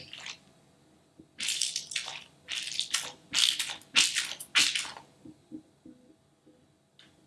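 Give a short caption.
Hands repeatedly squeezing a rubbery green spider-shaped stress ball, giving short squishing sounds in runs of several with pauses between.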